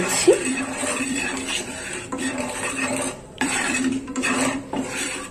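Wooden spatula scraping and stirring in a nonstick frying pan, working spice powder into melted butter and oil in a string of irregular strokes that die away near the end.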